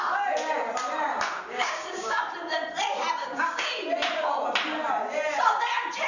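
Hand clapping, about two claps a second, over a woman's voice.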